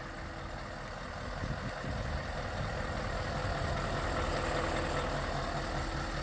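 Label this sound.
truck engine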